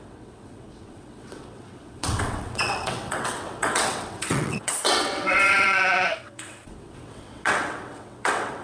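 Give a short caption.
Table tennis ball clicking off paddles and the table in a quick rally.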